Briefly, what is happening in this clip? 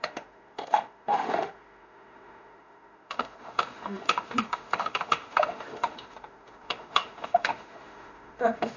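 A metal teaspoon clinking and scraping against a glass jar, stirring sodium hydroxide (lye) into cold water to dissolve it. Irregular quick clinks, each with a short glassy ring.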